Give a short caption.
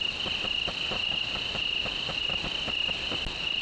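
Night insects.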